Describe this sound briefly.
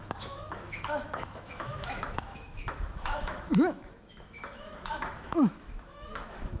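Table tennis rally: a ping pong ball clicking off bats and the table in quick, irregular succession.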